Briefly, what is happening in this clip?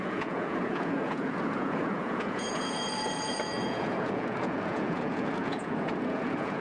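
A 15-inch-gauge one-third-size tram in motion, heard from on board: a steady running rumble of wheels on the rails, with frequent light clicks.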